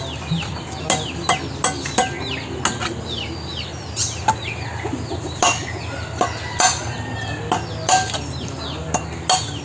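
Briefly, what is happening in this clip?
Machete chopping the husk off the top of a green coconut.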